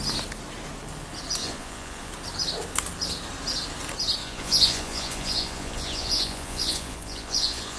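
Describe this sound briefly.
Akita puppies' paws scuffling and crunching over loose gravel, with runs of short high chirps and a few sharp clicks.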